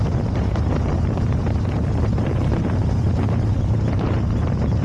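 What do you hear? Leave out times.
2007 Harley-Davidson FXDC's Twin Cam 96 V-twin engine running steadily at cruising speed on the road, with wind buffeting the microphone.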